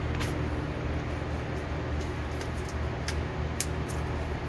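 Light scattered clicks and ticks of a bundle of insulated wiring-harness wires being handled and sorted by hand, over a steady low background hum.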